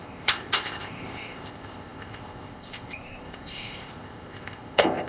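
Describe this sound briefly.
A few sharp metal clicks and knocks from hay rake drive parts being handled.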